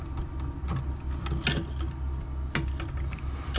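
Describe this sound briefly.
Small metallic clicks and rattles of wire strippers and stiff copper wires being handled and stripped at an electrical box, over a steady low hum.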